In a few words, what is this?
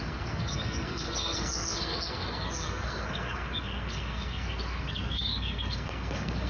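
songbird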